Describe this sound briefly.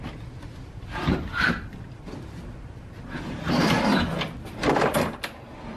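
Scattered knocks, clicks and rustles of gloved hands and tools working in a car's carpeted trunk while the floor is opened up to reach the fuel pump access cover.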